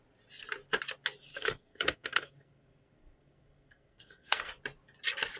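Paper crinkling and rustling as a folded paper invoice is handled and unfolded, in two bursts of crackle, the second starting about four and a half seconds in.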